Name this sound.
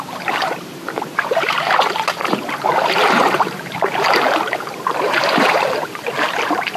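wading footsteps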